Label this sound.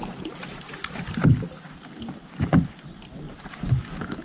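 fishing rod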